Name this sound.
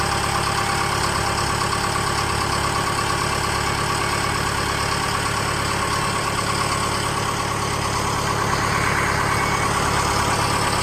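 track loader engine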